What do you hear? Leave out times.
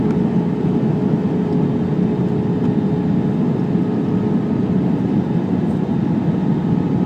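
Cabin noise of an Airbus A320-214 on approach: a steady roar of its CFM56 turbofan engines and airflow.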